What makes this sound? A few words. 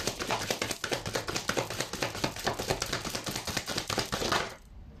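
playing cards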